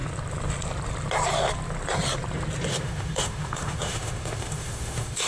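Long metal spatula stirring a thick curry in a large metal kadai, giving a few short scrapes and clinks against the pan, the loudest near the end, over a steady low hum.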